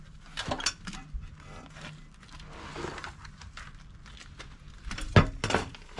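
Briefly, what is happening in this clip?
A Satsuki azalea's root ball being torn apart by hand and raked with a small hand claw cultivator.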